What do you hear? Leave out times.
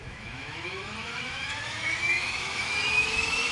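Garrett TPE331-6 turboprop starting.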